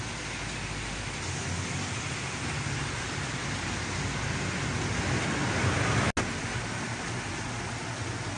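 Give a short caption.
Steady rain falling on a street and wet pavement, an even hiss.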